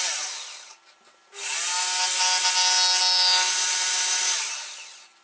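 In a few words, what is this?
drill and jigsaw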